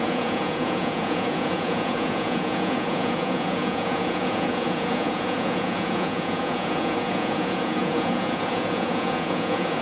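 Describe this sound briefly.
Homemade blown propane forge burner running: a hair dryer blowing air into a pipe burner fed by a propane weed-torch, blower and flame together making a loud, steady, even rushing noise that doesn't change.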